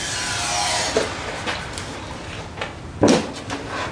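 Plastic intake manifold of a 5.7 Hemi being handled and shifted on a workbench: rubbing and light scraping with small clicks, and one sharp knock almost three and a half seconds in.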